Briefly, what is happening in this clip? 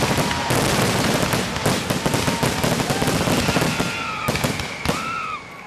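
Aerial fireworks display.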